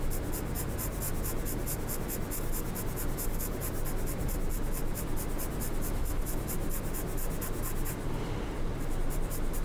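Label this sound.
pencil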